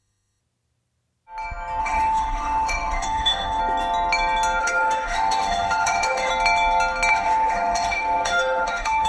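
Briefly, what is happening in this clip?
Chimes tinkling: many light strikes over a bed of sustained, overlapping ringing tones.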